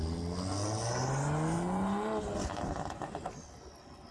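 Toyota Supra's turbocharged inline-six, with a catless downpipe on the stock exhaust, accelerating hard with its note rising for a couple of seconds. The note then breaks off suddenly into a quick run of crackles, and the sound fades as the car pulls away.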